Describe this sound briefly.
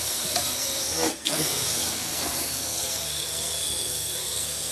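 Parrot quadcopter drone's geared electric motors and propellers whining in flight, with several high pitches wavering up and down together as the throttle changes; the motors are fitted with new high-speed gears.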